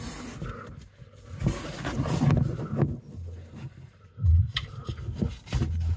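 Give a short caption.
Gloved hands scraping, rustling and knocking close to the microphone while working a plastic fog-light bulb connector into place.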